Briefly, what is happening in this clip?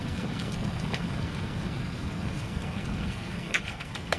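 Pork chunks frying in a large pot of hot lard: a steady sizzle and bubbling, with a few sharp pops or clicks.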